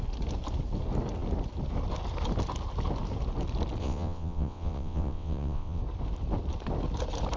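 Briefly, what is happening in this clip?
Mountain bike descending a rough dirt trail at speed: steady wind rumble on the microphone under a continual rattle and clatter of knocks as the bike chatters over bumps and roots.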